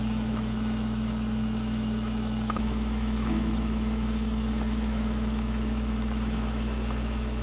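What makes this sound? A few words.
cat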